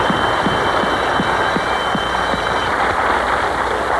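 Studio audience applauding steadily, a dense even clatter of hand claps with a few brief vocal whoops mixed in.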